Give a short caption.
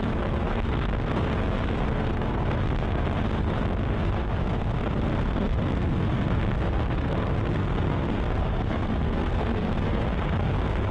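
A drone's motors and propellers running steadily in flight, picked up by the camera on board, with wind noise on the microphone; a loud, unchanging buzz.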